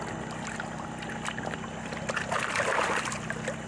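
River water splashing and sloshing as a hand grips a netted fish in the shallows. The splashing is loudest in a burst from about two and a half to three and a half seconds in.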